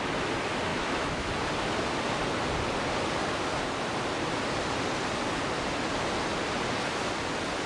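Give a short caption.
Storm waves breaking continuously on a lakeshore in gale-force wind: a steady, unbroken rush of surf and wind.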